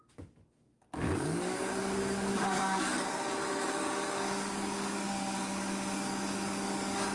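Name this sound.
blender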